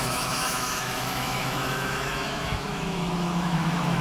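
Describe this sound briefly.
Several small two-stroke racing kart engines buzzing round the circuit together. Their pitch falls as they slow into the corners and rises again as they accelerate away.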